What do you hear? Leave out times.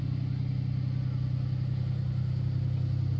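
Ford SUV's engine running steadily as it tows a boat on its trailer up a launch ramp out of the water.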